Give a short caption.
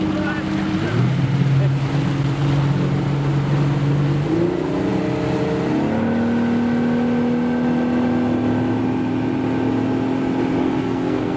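Motorboat engine running under way.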